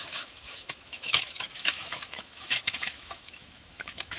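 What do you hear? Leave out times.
Campfire crackling and popping in sharp, irregular cracks.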